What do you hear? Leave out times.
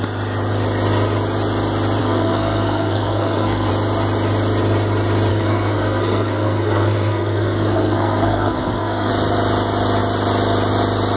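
An engine running steadily at a constant speed.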